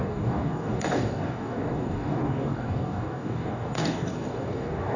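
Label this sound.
crowd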